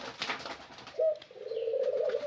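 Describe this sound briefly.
Several caged ringneck doves cooing over and over, their rolling coos overlapping with only short gaps between phrases.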